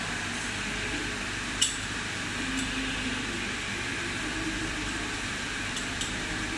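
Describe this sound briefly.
Automatic blower wheel assembly machine running with a steady hiss.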